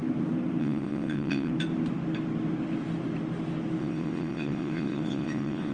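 A metal fork and spoon clinking lightly against a plate in small clusters of clicks, over a steady low mechanical hum from a fan or air conditioning.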